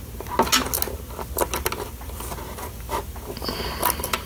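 A KeyBar key organizer being worked by hand, its pocket clip pried into place against the stacked keys: faint scattered metallic clicks and scrapes, the sharpest click just under a second in and another near the end.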